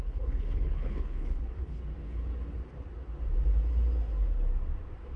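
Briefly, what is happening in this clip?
Honda Fit's four-cylinder engine at a rough idle, heard from inside the cabin as a low, uneven rumble that swells and drops. The mechanic traced the noise to a broken AC compressor bearing and a loose, noisy drive belt tensioner.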